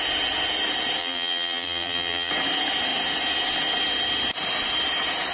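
Panasonic electric hand mixer running steadily, its beaters whipping cream in a plastic bowl, with a steady high motor whine. The sound drops out for an instant about two-thirds of the way through.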